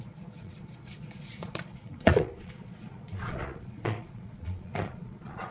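Knocks and clatters of kitchen items being handled: one sharp knock about one and a half seconds in, then several softer knocks.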